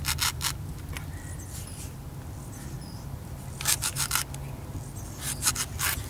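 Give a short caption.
Butternut squash skin being scraped off with a small hand-held blade.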